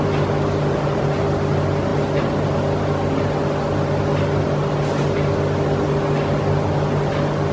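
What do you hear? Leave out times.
Steady mechanical hum holding several fixed low pitches, with a few faint light taps over it from a finger tapping a fine-mesh sieve to dust powdered sugar.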